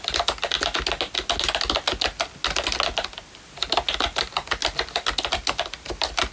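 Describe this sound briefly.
Fast typing on a ROYCHE Disney Mickey Mouse retro membrane keyboard with round typewriter-style keycaps.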